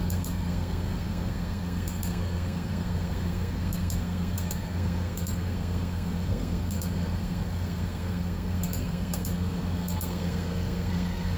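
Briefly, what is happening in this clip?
Computer mouse clicks: about a dozen sharp, faint clicks at irregular intervals, some in quick pairs, as menu items are selected. A steady low hum runs underneath.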